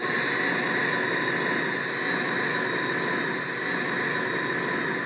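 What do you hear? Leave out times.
Diesel locomotives' steel wheels grinding and squealing on the rails under hard braking: a loud rushing roar with a steady high squeal.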